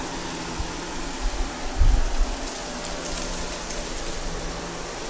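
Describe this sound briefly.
Shark Navigator upright vacuum running over carpet and crunching as it sucks up grit.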